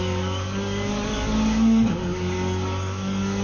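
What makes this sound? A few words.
rally car engine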